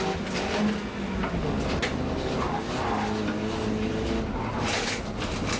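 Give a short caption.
Volvo 240 folkrace car's engine heard from on board under racing load, its pitch climbing and falling in long sweeps as it revs out and backs off through corners and gear changes. Gravel and stones clatter sharply against the car, with tyres skidding on the loose surface now and then.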